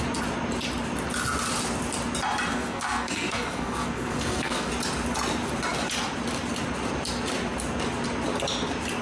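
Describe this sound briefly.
People eating at a table: irregular clicks and light clinks of plates and utensils as fried food is picked up and handled, over a faint steady hum.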